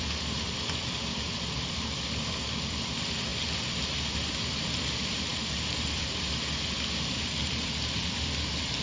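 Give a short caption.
Heavy rain pouring down in a steady downpour hiss.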